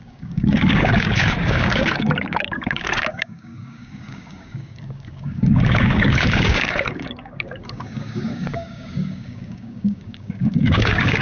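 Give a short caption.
Scuba diver breathing through a regulator underwater.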